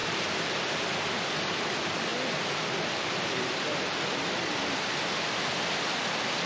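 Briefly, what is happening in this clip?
Minnehaha Falls rushing steadily as whitewater pours down stepped rock ledges. The falls are running full after a heavy rainstorm the day before.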